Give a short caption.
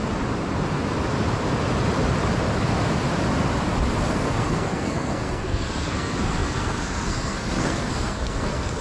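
Ocean surf washing steadily on a beach, with wind buffeting the microphone.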